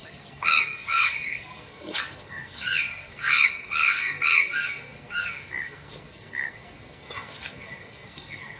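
Birds calling outdoors: a run of about ten loud, short calls, roughly two a second, between about a half and five and a half seconds in, then fainter scattered calls.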